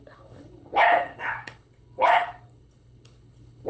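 Pet dog barking indoors: four short barks at uneven gaps, the second one quieter than the rest.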